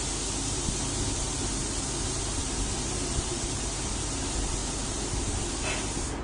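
Steady loud hiss over a low rumble, with no clear events in it. The high hiss cuts off abruptly about six seconds in.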